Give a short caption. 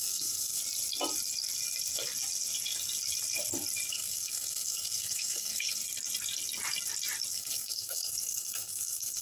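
Unsalted butter melting and foaming in a steel pan.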